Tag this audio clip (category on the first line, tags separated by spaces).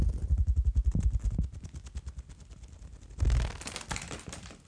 Sound effects > Animals
Mildura moth Rainmoth